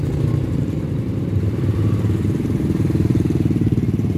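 An engine running steadily, getting louder for a while about two and a half seconds in.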